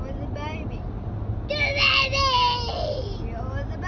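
A young child's high-pitched voice, faint at first and then louder with sliding, falling pitch from about two seconds in, over the steady low rumble of a car on the road.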